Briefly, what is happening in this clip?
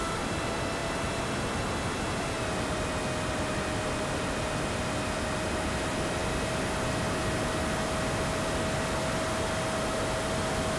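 Electric motor and propeller of a Go Discover FPV model plane heard through its onboard camera: a steady whine over a loud hiss.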